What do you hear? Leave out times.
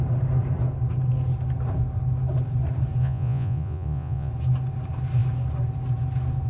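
Alstom Metropolis metro train pulling out of a station and running on through a tunnel: a steady low rumble of wheels on rails.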